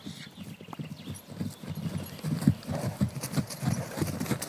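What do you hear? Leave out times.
Hoofbeats of an Estonian draft horse mare and her foal running on grass.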